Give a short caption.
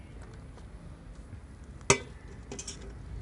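Metal serving spoons clinking and scraping against an aluminium rice pot and a steel curry pan as rice and fish curry are served out: a scattering of separate sharp clinks.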